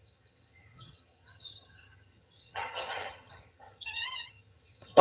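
Rose-ringed parakeet vocalising softly: a short breathy hiss about two and a half seconds in, a brief pitched call a second later, then a quick run of sharp clicks near the end.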